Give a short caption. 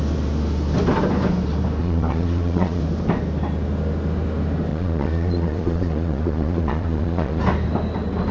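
Volvo excavator's diesel engine running steadily, with irregular sharp cracks and clunks over it as the machine clears trees.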